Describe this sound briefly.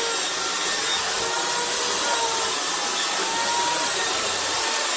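Festool plunge-cut track saw running along its guide rail and cutting across a lattice of thin wooden slats, in two passes.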